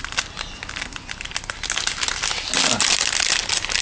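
Packaging crinkling and rustling in quick crackles as a parcel is unwrapped by hand, growing louder and busier about three seconds in.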